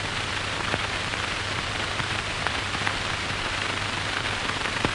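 Steady hiss and crackle of an old film soundtrack over a low hum, with a few faint clicks.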